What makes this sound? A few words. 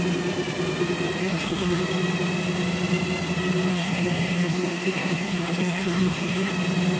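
car engine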